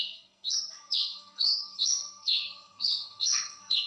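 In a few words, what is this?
sunbird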